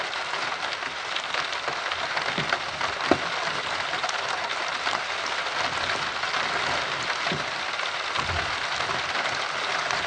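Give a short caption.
Steady rain falling, with scattered louder drips and taps.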